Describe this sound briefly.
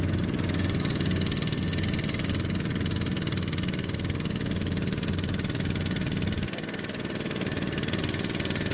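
Two-wheel walking tractor's single-cylinder diesel engine running steadily while pulling a trailer loaded with rice sacks.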